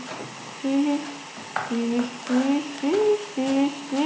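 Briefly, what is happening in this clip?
A girl humming a wordless tune in a small tiled bathroom, over the faint steady rush of a bathtub filling with water.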